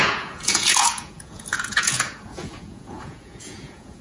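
An eggshell cracking, followed by soft wet squishes as the egg white slips through fingers into a stainless steel bowl while the yolk is held back. The sound starts sharply and falls off after about two seconds.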